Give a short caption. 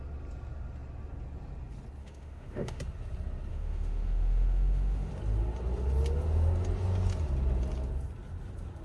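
Car driving, heard from inside the cabin.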